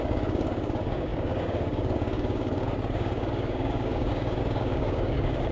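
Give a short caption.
Off-road vehicle engine running steadily while riding a wet gravel and dirt track.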